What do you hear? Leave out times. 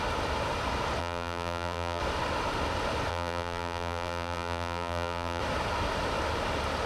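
Creek water spilling over low rock ledges in small cascades: a steady, even rush that does not change.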